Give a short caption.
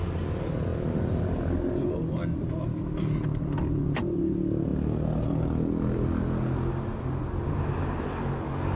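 A car engine running steadily, a low rumble throughout.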